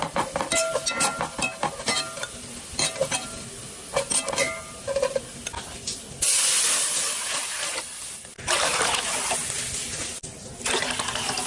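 Metal spatula scraping and clinking against an aluminium pot while minced garlic fries in oil, with short metallic rings. From about halfway, loud hissing comes in surges as the pot fills with boiling liquid.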